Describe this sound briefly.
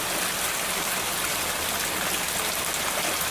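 Steady rain falling on a roof: an even hiss sprinkled with fine drop ticks.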